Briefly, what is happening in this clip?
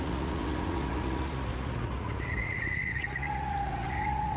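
Go-kart engine running hard under the driver's seat.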